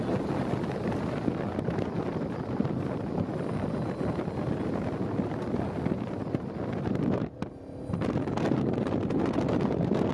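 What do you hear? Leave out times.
Performance car's engine and exhaust running hard on the road.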